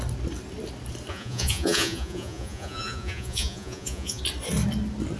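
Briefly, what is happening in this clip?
A person chewing and eating rice with a spoon: quiet chewing and mouth sounds with a few short clicks.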